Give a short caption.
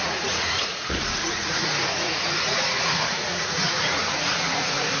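Electric 1/10-scale RC off-road buggies racing on an indoor dirt track, their motors and tyres making a steady, even noise that mixes with the hall's voices.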